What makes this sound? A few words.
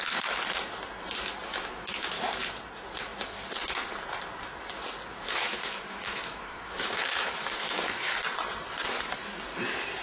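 paper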